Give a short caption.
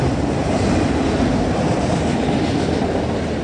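Freight cars rolling steadily past at a grade crossing: a continuous rumble of steel wheels on rail with a clickety-clack of wheels over the rail joints and crossing.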